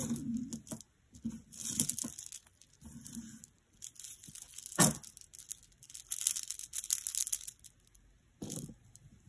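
Handling noise: a silver-tone chain necklace with red charms being picked up, shuffled and laid out on a cloth-covered table, with intermittent rustling and light chain clinks, and one sharp click a little over halfway through.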